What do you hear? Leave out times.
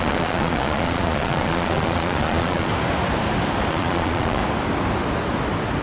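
Whitewater of the Sol Duc River rushing over rocks in its gorge by Sol Duc Falls.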